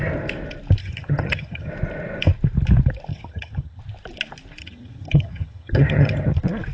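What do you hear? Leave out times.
Sea water sloshing and gurgling, with irregular sharp knocks and clicks scattered throughout.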